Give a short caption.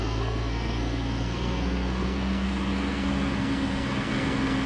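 2010 Case 580 Super M backhoe loader's diesel engine running under work, its revs rising and falling several times as the machine maneuvers.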